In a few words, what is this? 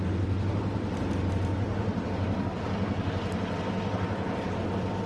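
diesel locomotive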